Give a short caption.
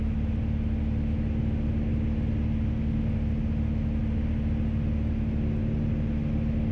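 Piper PA-28's piston engine and propeller running steadily in flight, heard inside the cabin as an even, unchanging drone.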